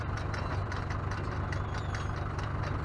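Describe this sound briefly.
Tractor engine idling steadily beside a hitched small square baler.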